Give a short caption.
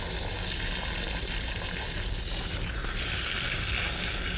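Water spraying from a pistol-grip garden hose nozzle onto potted trees, a steady hiss.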